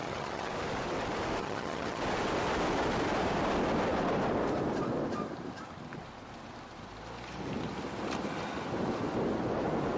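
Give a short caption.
Road noise of a moving car heard right at a rear wheel: tyre roar with wind buffeting the microphone.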